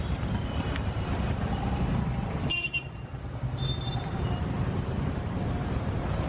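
Dense city street traffic: car and motorbike engines running in a slow queue, with several short horn toots over the steady traffic noise.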